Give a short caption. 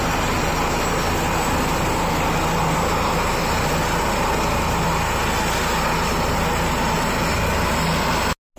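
Helicopter running on the ground with its main and tail rotors turning.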